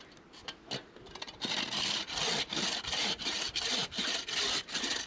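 Folding wooden buck saw cutting across a wooden spoon blank. After a couple of light knocks as the blade is set, quick, regular rasping strokes start a little under one and a half seconds in and keep going.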